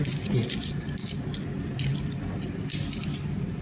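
A handful of loose coins clinking against each other in a cupped hand as they are picked through, with irregular sharp clinks every fraction of a second over a low steady hum.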